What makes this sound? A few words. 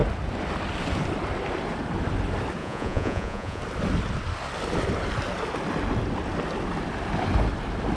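wind and waves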